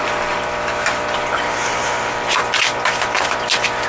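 Playing cards being handled: a quick run of light card flicks and snaps in the second half, over a faint steady hum.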